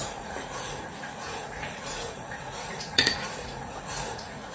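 A metal spoon scraping thick semolina pudding off a serving spoon into ramekins, with faint light clinks and one sharper clink about three seconds in.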